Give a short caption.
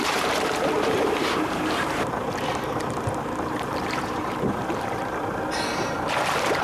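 Diver dropping from a boat into the sea.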